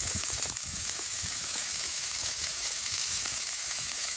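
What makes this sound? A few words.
frying onions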